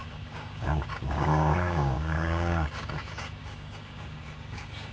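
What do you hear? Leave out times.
Rottweiler 'talking': a run of about six drawn-out vocal calls that rise and fall in pitch, separated by short pauses. The owner takes them as the dog telling him she likes him.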